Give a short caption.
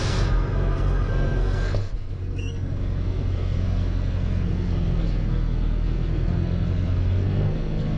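Tractor engine running steadily, heard from inside the cab.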